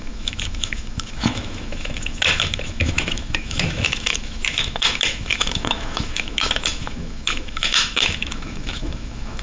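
Irregular sharp plastic clicks and snaps as switch and socket modules are pressed by hand into a plastic switch board plate, with a few louder snaps and the rustle of plastic being handled in between.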